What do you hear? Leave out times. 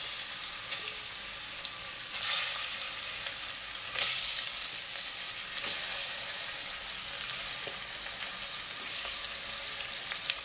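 Seasoned chicken wings frying in hot oil in an aluminium pressure-cooker pot.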